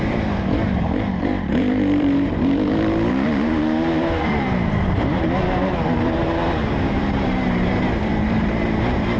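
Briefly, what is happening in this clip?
Suzuki motocross bike's engine, heard close-up from the rider's helmet camera, revving up and falling back over and over as the rider accelerates, shifts and rolls off along a dirt track.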